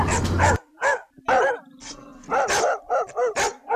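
A dog barking repeatedly, about ten short barks in an uneven run. A low steady hum stops abruptly about a second in, leaving the barks against silence.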